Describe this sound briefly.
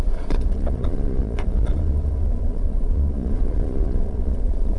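Road and engine rumble inside a moving SUV's cabin, with loose items in the vehicle rattling and clicking on and off.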